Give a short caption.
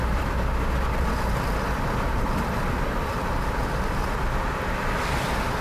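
Car driving along a road.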